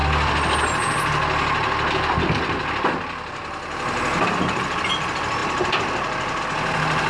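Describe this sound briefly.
Side-loader garbage truck working a row of wheelie bins: the engine runs and revs as the hydraulic arm lifts and tips bins, with knocks and bangs of bins and metal.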